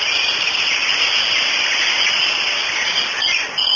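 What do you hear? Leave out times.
Birds chirping and trilling, with short calls repeating through, over a steady hiss of insects.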